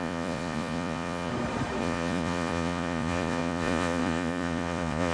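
E402B electric locomotive passing close by on the platform track, running with a steady electric hum and several whining tones over a rumble that grows louder as it draws alongside.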